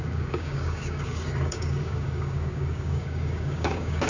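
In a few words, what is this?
ladle and pot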